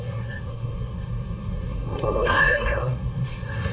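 A single faint meow, as of a domestic cat, about two seconds in: one pitched call that rises and then holds for about a second.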